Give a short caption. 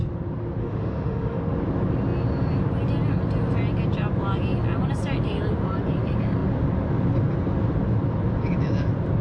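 Steady road and engine noise inside a moving car's cabin at highway speed, a continuous low rumble, with voices talking over it at times.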